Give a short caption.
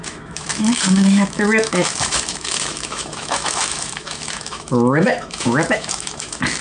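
Clear plastic packaging sleeve of a small diamond painting kit crinkling and crackling as hands work it open to get the kit out. A few short wordless vocal sounds come in between.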